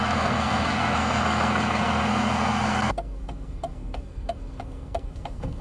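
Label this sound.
car engine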